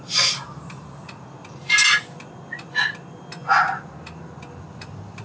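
A woman crying quietly: a handful of sniffles and shaky sobbing breaths at uneven intervals, the loudest about two seconds in, over the faint steady ticking of a clock.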